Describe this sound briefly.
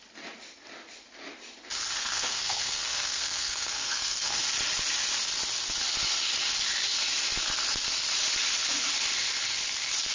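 Pork chops sizzling in hot oil in a frying pan, a steady loud hiss.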